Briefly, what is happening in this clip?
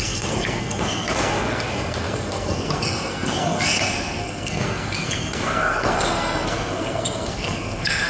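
Badminton rally in a large, echoing hall: rackets striking the shuttlecock in sharp, irregular cracks, with players' voices and calls coming and going between the hits.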